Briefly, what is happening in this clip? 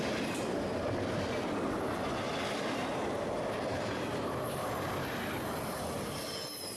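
Double-stack intermodal well cars of a CSX freight train rolling past at close range: steady wheel-on-rail rumble with clicking over the rail joints and a thin, high-pitched wheel squeal.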